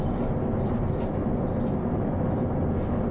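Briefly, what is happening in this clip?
Steady diesel engine drone and running noise of a Nissan Diesel Space Runner RA manual-transmission city bus, heard from inside the bus.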